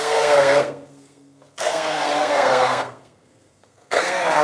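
Hand-held electric stick blender pureeing chopped peppers, onions and chilies in oil into peri-peri sauce, run in three short bursts with pauses between. The motor's pitch wavers within each burst.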